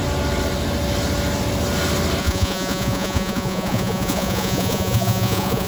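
Freight train passing close by: a CSX six-axle diesel locomotive placed mid-train runs with a steady low engine rumble over the rumble of tank car wheels on the rails. It grows a little louder in the second half as the locomotive draws level.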